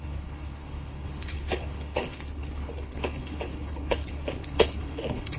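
Bangles on the wrist clinking in an irregular run of small, bright jingles, a few a second, as the hands roll a ball of dough between the palms; the jingling starts about a second in.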